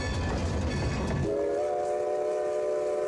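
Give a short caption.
Steam whistle of 2-10-0 decapod locomotive No. 90, sounding a chord of several notes in a series of blasts: two long ones, a quick short toot.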